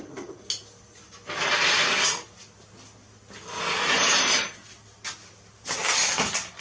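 A jack being lowered and pulled out from under the front of a riding mower: a few sharp metal clanks and three scraping slides, each about a second long.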